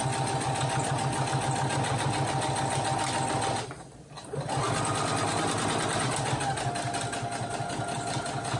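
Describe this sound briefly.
Brother SE1900 sewing machine running at a steady stitching pace, top stitching close to the edge of fabric.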